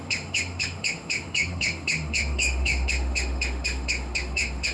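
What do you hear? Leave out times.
A guinea pig chirping.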